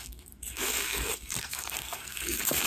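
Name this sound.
plastic bag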